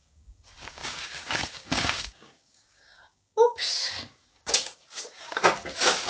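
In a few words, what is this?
plastic rustling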